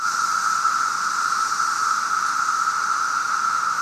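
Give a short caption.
Chorus of thousands of periodical cicadas (the 2013 Brood II emergence) singing together: a steady, monotonous drone that sounds like machinery.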